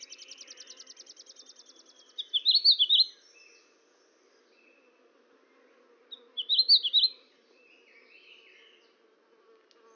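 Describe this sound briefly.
Small songbirds chirping.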